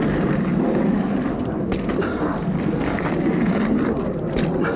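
Mountain bike rolling fast over a packed-dirt trail: a steady rush of tyre noise and wind on the microphone, broken by a few sharp knocks and rattles from the bike over bumps, the clearest about two seconds in and near the end.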